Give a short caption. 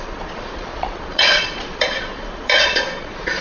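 Spatula knocking and scraping against a nonstick frying pan as stir-fried vegetables are pushed out onto a plate.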